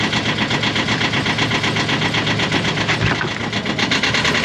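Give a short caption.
Sailboat's freshly rebuilt inboard engine running steadily at low revs with a fast, even pulse.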